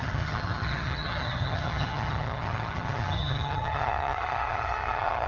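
Indoor volleyball rally: the ball being struck and thudding, players moving about the court and calling out, all echoing in a large sports hall.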